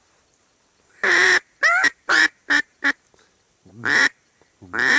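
Loud duck quacking: a quick run of five quacks, each shorter than the last, then single quacks about a second apart.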